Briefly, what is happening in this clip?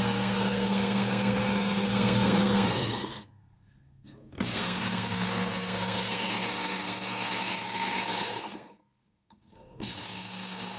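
Work Sharp Ken Onion Edition sharpener's electric motor running a coarse abrasive belt that grinds a new edge onto a dull steel knife blade drawn through its guide: a steady motor hum with a grinding hiss. It cuts out several times and ends in a few short bursts.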